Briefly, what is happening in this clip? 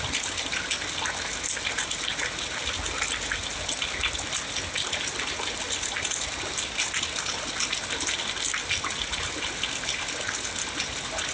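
Steady rain falling, a constant hiss thick with close, crisp drop hits.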